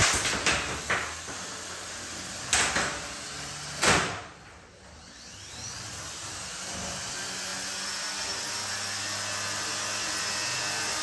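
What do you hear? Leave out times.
Combat robots in an arena.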